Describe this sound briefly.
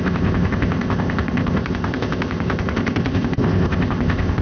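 Helicopter rotor chopping rapidly over a low, steady engine drone, starting abruptly and holding an even level.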